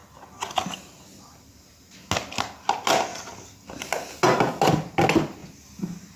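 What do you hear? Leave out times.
A plastic basket still in its clear plastic wrapping being handled.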